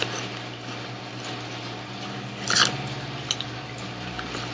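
Crispy Lay's cheddar and sour cream potato chips being chewed, quietly, with one short louder crackle a little under three seconds in.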